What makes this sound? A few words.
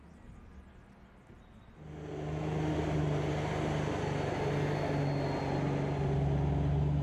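engine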